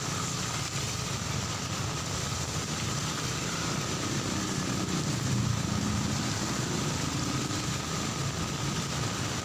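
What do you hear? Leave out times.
Heavy rain falling on a wet city street, a steady loud hiss, with the engines of passing cars and motorcycles swelling and fading several times under it.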